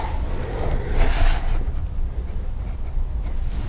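Pencil drawn along a straight edge across a plywood panel, marking a cut line: a faint scratching, strongest for under a second about a second in.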